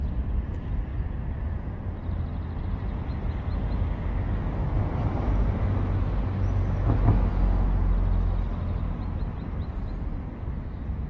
Soundscapes > Nature
20240429 0918 birds phone microfone take1
birds near Lidl in Viana do Castelo, captured at 10 meters with a phone microfone
field, recording, atmophere